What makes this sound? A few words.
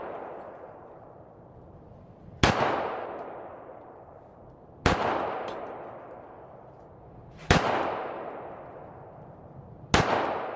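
pistol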